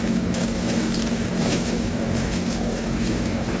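Soft chewing with faint scattered clicks over a steady low hum.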